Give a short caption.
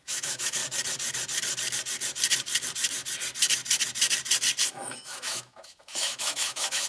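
Abrasive paper rubbed by hand over a steel open-end wrench, rapid back-and-forth sanding strokes in long runs broken by short pauses.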